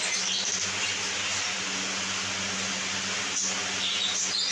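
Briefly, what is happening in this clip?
Budgerigars chirping in short, scattered bursts over a steady background hiss.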